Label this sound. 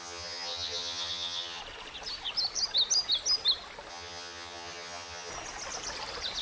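bird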